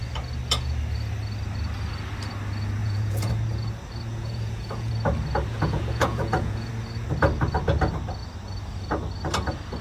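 Metal clinks and clicks of a trailer hitch ball mount being worked into a pickup truck's receiver: a couple of single clicks, then a quick run of clinks in the second half. Under it are a steady low hum and an evenly pulsing insect chirp.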